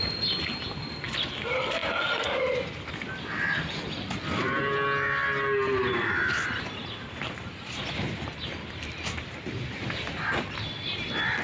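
Gir cross cow mooing once, a long call of about two seconds that rises and falls in pitch, about four and a half seconds in.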